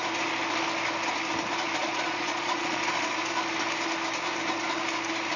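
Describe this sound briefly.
Hinged rotary ice cutter on an MTZ-82.1 tractor milling ice off a road surface: a steady mechanical clatter and grind, over the tractor's diesel engine running with a steady hum.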